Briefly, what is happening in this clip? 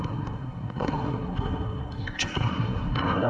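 Indoor volleyball play in a reverberant gym: sharp slaps of the ball being struck by hands at irregular moments, mixed with players' calls and shouts that echo in the hall.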